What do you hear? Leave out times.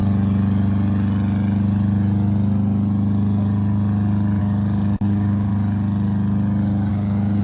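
Tractor diesel engine straining at high revs under heavy load in a tochan tractor tug-of-war.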